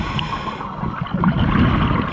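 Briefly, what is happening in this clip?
Scuba diver breathing through a regulator underwater.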